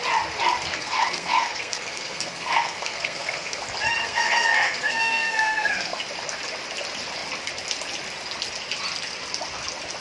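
A rooster crows once about three and a half seconds in: one long call in two parts, slightly falling in pitch. Before it comes a run of short clucking notes, and a steady hiss of water runs underneath.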